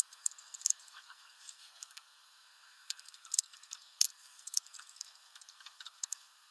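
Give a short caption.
Hawfinch cracking sunflower seeds in its bill: irregular sharp clicks and cracks coming in clusters, with short pauses between.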